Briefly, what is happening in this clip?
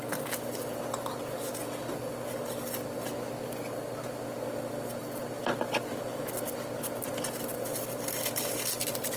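Scissors snipping sheets of dried nori seaweed, with crisp cuts and crinkling of the brittle sheets.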